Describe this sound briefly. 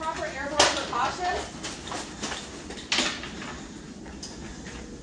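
Hospital staff handling a PPE bag and plastic sheeting: rustling with scattered clicks and knocks of equipment.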